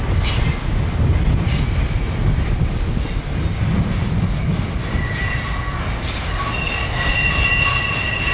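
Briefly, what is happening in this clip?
A freight train rolling past with a steady low rumble of engines and cars.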